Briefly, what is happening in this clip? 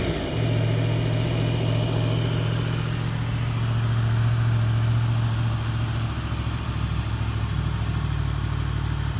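2015 Yamaha YZF-R1's 998 cc crossplane inline-four, breathing through an aftermarket carbon-fibre muffler, starting up and catching right at the outset.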